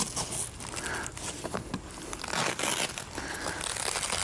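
Hands pushing and working a leather bolster guard into the crease of a car seat, with the leather and the textured seat fabric rustling and crinkling in uneven bursts.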